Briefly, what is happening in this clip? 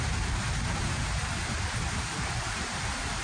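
Steady rain falling throughout.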